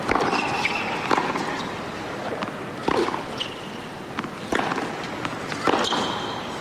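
Tennis rally on a hard court: the ball struck back and forth by racquets about every one to two seconds, with short high squeaks between the shots.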